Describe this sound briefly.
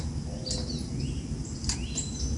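Small birds chirping and calling outdoors, many short high notes scattered through, over a steady low rumble of background noise.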